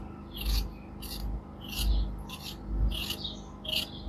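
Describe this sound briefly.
Small birds chirping and twittering.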